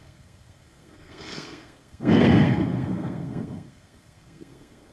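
A man draws a breath, then lets out a long, heavy sigh that fades away.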